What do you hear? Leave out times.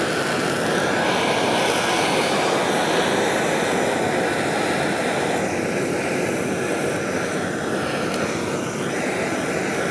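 Handheld MAPP gas torch burning with a steady, loud hiss of flame.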